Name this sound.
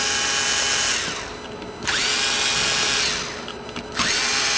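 power screwdriver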